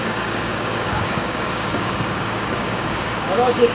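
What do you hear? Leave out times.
Engine of a concrete pump running steadily on a building site, under men's shouted calls.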